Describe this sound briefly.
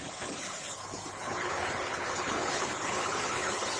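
Automatic aerosol-cap assembly machine running: a steady mechanical noise with an airy hiss.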